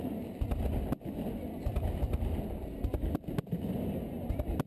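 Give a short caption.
Aerial firework shells bursting overhead: a rapid, uneven string of deep booms, broken by several sharp cracks.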